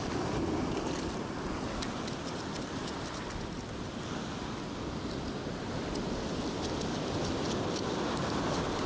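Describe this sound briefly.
Ocean surf breaking and washing over a rocky shore, swelling and easing several times.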